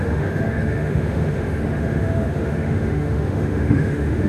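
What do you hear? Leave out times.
Strong sea wind roaring steadily over the microphone, with the wash of choppy sea waves underneath.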